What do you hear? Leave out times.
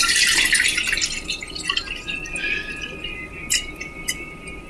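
Water poured from a plastic gallon jug into a glass electric kettle.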